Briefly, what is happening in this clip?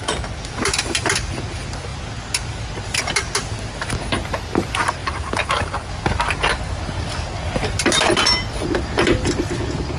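Scattered metallic clicks and clinks as a ratchet-driven torque multiplier is worked on a bus's rear-wheel lug nuts.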